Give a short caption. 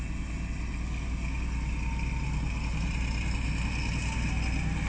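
Diesel shunting locomotive running steadily as it moves past, with a low engine drone.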